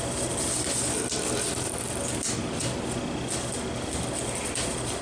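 Scissors snipping folded paper, with paper rustling between the snips: a handful of short, sharp snips, the loudest about two seconds in.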